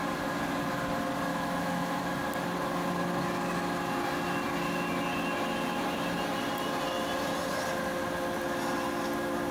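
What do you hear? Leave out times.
Enterprise amusement ride running, its drive machinery giving a steady mechanical hum made of several held tones.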